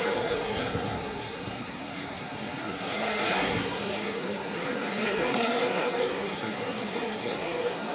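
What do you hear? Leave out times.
A steady engine drone with a constant hum.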